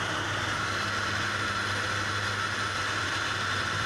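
Steady drone of the PAC Cresco agricultural aircraft's turboprop engine and airflow, heard inside the cockpit in level flight.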